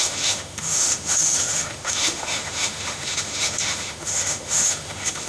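Wire whisk stirring thick, freshly cooked cocoa pudding in an enamel pot: a faint, uneven run of swishing and scraping strokes as the pudding is whisked to let off its first heat.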